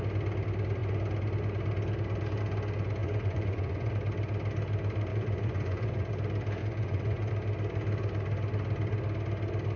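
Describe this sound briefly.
Cine film projector running: a steady motor whir with a fast, even flutter from the film-advance mechanism, unchanging throughout.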